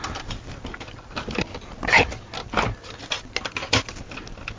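Scattered light clicks, taps and small rattles of a screwdriver and small screws being worked on a hard-drive tray, with one sharp click near the end.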